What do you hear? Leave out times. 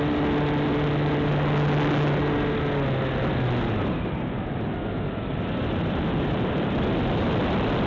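A large RC plane's propeller and motor heard from a wing-mounted camera, a steady drone mixed with heavy wind noise.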